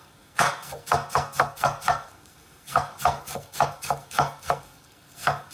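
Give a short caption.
Cleaver chopping taro on a wooden cutting board.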